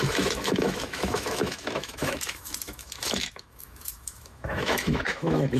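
Rummaging in a cardboard shipping box: packaging rustling and crinkling with small clicks and knocks as a boxed product is pulled out. There is one sharp knock about three seconds in.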